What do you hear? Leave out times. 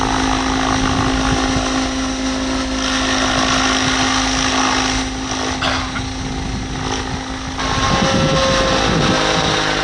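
Radio-controlled model helicopter flying aerobatics.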